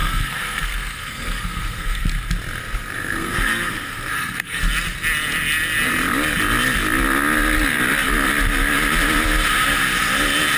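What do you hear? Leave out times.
Motocross bike engine revving up and down as the rider works the throttle, heard close from a helmet camera over heavy wind rush on the microphone, with occasional sharp knocks.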